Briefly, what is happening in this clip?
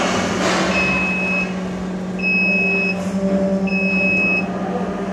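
Goods lift motor humming steadily as the loaded cage rises up its mast.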